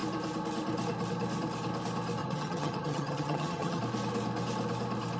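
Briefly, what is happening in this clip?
Mini lathe running at low spindle speed, driving a milling cutter through a full-depth cut taken in one pass. A steady mechanical hum.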